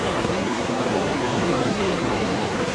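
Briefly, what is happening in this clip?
Steady rushing water, an even hiss without breaks or change.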